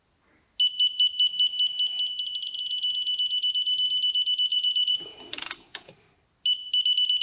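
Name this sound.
ratchet wrench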